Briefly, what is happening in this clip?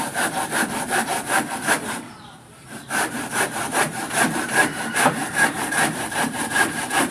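Handsaw cutting wood with quick, even back-and-forth strokes.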